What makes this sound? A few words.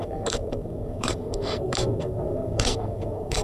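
slime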